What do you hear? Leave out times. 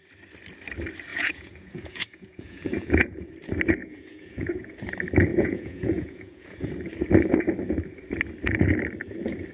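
Mountain bike rattling and clattering over a rough dirt-and-stone trail, with a dense run of irregular knocks as the tyres hit stones and roots.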